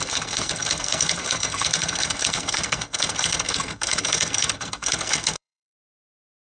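Typewriter keys striking in a rapid, uneven run of clacks, several a second, which stops abruptly about three quarters of the way through.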